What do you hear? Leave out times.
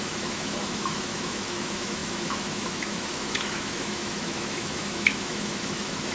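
A few faint wet mouth clicks of sipping and swallowing from a glass of lightly carbonated pear cider, over a steady hiss and low hum.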